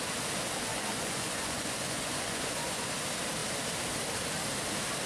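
Bâlea Waterfall, water cascading in many strands down steep rock slabs, giving a loud, steady rush of white noise without a break.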